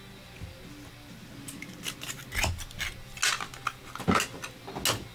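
Trading cards and rigid plastic card holders being handled and set down on a table: light clicks and rustling, then three sharp taps about a second apart in the second half.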